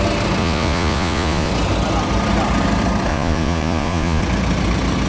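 Diesel engines of farm tractors running as they drive past, a steady low engine noise.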